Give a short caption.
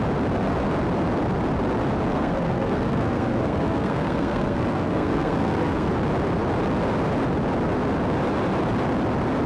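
Loud, steady in-flight noise of a Multiplex EasyStar foam RC plane, heard from an action camera mounted on it: a rush of airflow and the plane's electric pusher motor and propeller, unchanging throughout.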